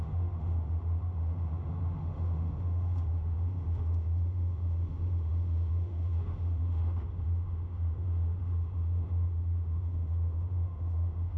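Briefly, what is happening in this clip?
Steady low rumble of engine and road noise from the moving vehicle the camera rides in.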